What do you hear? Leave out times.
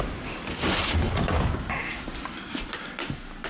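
Handling a plastic engine-oil jug.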